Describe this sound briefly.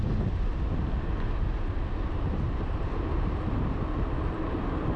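Steady wind rush and road rumble on the microphone of a bicycle-mounted action camera while riding along an asphalt street.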